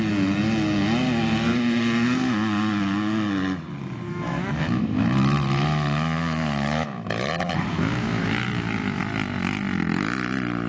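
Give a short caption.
Dirt bike engines revving hard, pitch rising and falling repeatedly as the riders work the throttle and shift through the turns. The sound changes abruptly several times, at shot changes.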